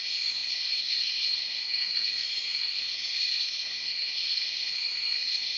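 Steady high-pitched chorus of night insects such as crickets, an unbroken drone with no rhythm changes.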